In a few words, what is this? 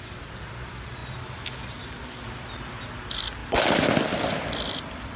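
firework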